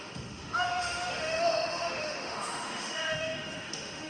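Voices calling out in a large, echoing gym, in two drawn-out calls, with two dull thuds: one about a third of a second in and one a little after three seconds.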